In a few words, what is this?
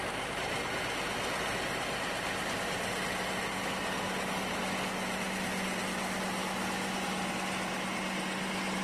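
tractor engine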